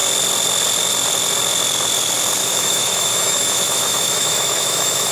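Ninja food chopper's motor running steadily with a high whine, puréeing peas and olive oil into a smooth dip. It cuts out for a moment at the start, then spins straight back up to full speed.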